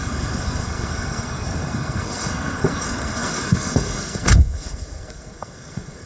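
Electric power-seat motor running as the seat is adjusted, with a few light clicks. A loud thump comes about four and a half seconds in, after which the sound drops away.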